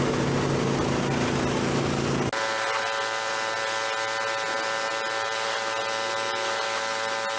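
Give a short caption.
Pressure washer running, its motor humming steadily under the hiss of the water jet blasting the aluminium boat hull.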